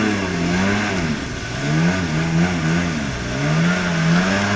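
Sea-Doo jet ski's two-stroke engine running under way. Its pitch dips about a second in, then falls and rises several times in quick succession as the throttle is worked, before holding steady again near the end.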